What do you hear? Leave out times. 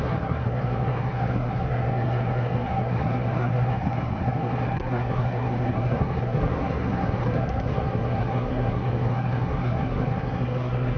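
Inside the cabin of a LiAZ-5250 bus at highway speed: a steady engine drone mixed with tyre and road noise, with a low hum and faint whining tones.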